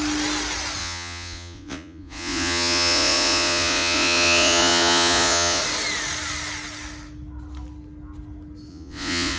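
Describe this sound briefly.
Bosch corded drill (100 V, 420 W) drilling into a wooden block.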